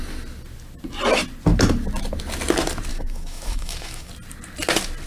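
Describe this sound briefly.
Plastic shrink-wrap being torn and peeled off a sealed trading-card box, in several short crinkly rips.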